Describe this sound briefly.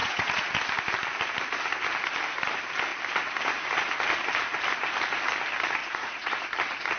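A large audience applauding.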